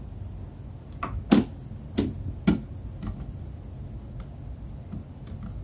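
A few sharp clicks over near silence: three loud ones close together around the middle, then a handful of fainter ticks.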